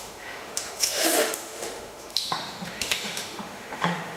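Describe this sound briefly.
Rapid eating of instant noodles: chopsticks and spoons clicking and knocking against bowls many times over.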